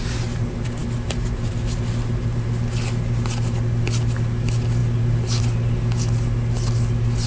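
Glossy Panini Elite football trading cards being slid one by one off a stack in the hand, making faint irregular swishes, over a steady low hum.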